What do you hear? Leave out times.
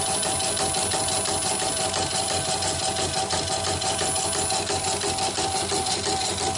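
A CNY E900 portable embroidery machine stitching a test design: a rapid, even rhythm of needle strokes over the steady hum of its motor. It is running smoothly after repair and resetting.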